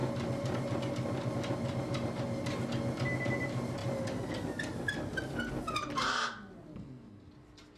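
Motorised treadmill running with a steady hum, a dog's paws landing on the moving belt in a regular patter. About four seconds in the motor slows in a falling whine, and after a brief loud noise just past six seconds the treadmill stops, leaving only a faint hum.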